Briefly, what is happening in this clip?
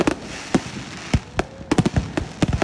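Fireworks display: rapid, nearly continuous bangs and crackle from bursting aerial shells.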